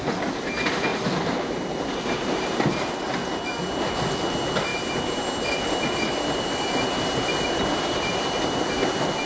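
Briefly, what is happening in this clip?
An R32 New York City subway car running at speed, heard from inside the car: a steady, loud rumble and rattle of steel wheels on the rails, with clicks over rail joints throughout.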